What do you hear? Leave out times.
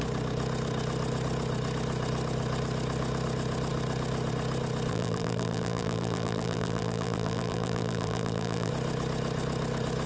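Nuffield tractor engine idling steadily while the tractor stands still.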